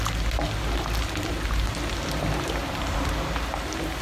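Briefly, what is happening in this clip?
A pot of chicken soup simmering with many small popping ticks, while a spatula stirs it and scrapes the pot. It is kept stirring because beaten egg and cornflour have just gone in, which would otherwise clump.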